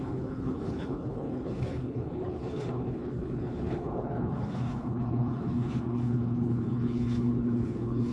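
Steady low hum of a boat motor, getting a little louder in the second half, with faint scattered ticks over it.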